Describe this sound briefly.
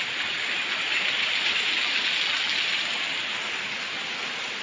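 Water from a small waterfall splashing down over rocks.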